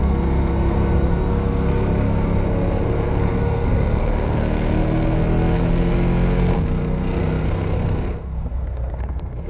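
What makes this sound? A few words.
car exhaust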